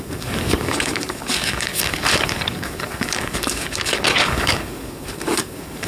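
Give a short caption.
Pages of a large Bible being leafed through by hand: faint, scattered rustles and flicks of paper.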